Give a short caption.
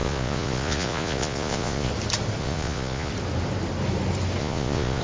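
Sea waves washing against the rocks under a steady low rumble.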